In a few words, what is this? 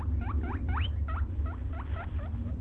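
frying oil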